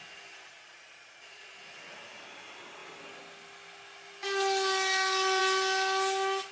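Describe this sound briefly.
A CNC router's air-cooled spindle is turning a quarter-inch upcut spiral bit at 24,000 RPM. The bit cuts straight quarter-inch-deep passes through wood at 650 to 750 inches per minute.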